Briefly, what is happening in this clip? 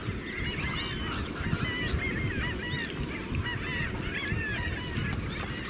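Dense chorus of a large flock of wetland birds calling at once, many short calls overlapping without a break.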